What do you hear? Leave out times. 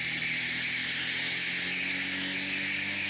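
Honda VFR1200's V4 engine heard onboard at track speed, its pitch climbing and falling with throttle and gear changes.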